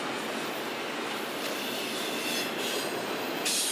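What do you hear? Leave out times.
Freight train horn sounding in several long blasts over the rumble of passing double-stack intermodal cars.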